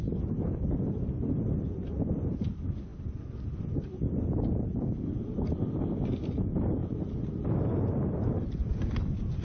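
Wind buffeting the microphone, a loud, steady low rumble, with occasional short clicks over it.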